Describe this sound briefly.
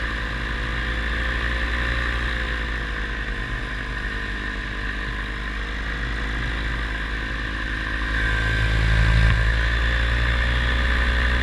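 Paramotor engine and propeller running steadily in flight.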